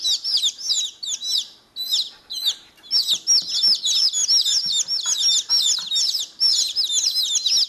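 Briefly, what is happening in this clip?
A brood of day-old chickens peeping constantly, many high, short peeps overlapping in a dense chorus.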